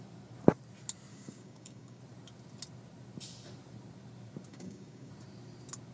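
Steady low hum of a car wash bay heard from inside a car's cabin, with scattered small clicks and a short hiss; one sharp knock about half a second in is the loudest sound.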